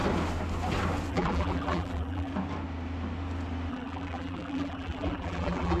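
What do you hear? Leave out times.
JCB tracked excavator's diesel engine running steadily under load while its bucket scrapes and cuts into a rock-and-earth wall, with repeated irregular scraping and crunching and loose dirt falling.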